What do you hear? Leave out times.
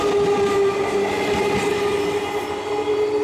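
Indian Railways EMU local train running past at close range: wheels clatter on the rails over a hum of several steady tones from its electric traction motors. The lowest tone creeps slowly upward as the train accelerates.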